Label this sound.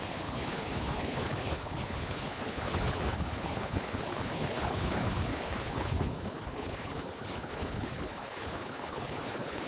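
floodwater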